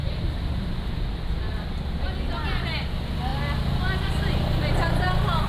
Walking in the Street, Traffic Sound
福建省, Mainland - Taiwan Border